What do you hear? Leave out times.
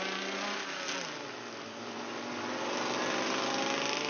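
Honda Civic hatchback's four-cylinder engine launching and accelerating hard, its pitch rising steadily.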